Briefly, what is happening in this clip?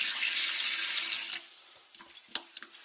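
Water running from a newly installed kitchen faucet into a stainless steel sink, turned on and off.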